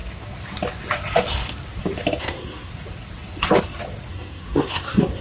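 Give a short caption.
A silicone spatula stirring butterbeans and chopped vegetables in a stainless steel pan: irregular soft squelches and scrapes.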